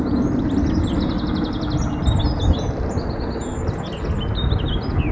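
Songbirds chirping and singing over a steady low rumble from a steam locomotive approaching in the distance.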